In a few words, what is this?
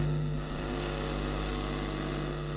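mains hum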